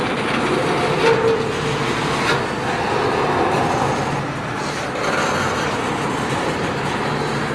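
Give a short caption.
Loaded double-stack container well cars of a freight train rolling past, their steel wheels running on the rails as a steady noise with a few sharp knocks.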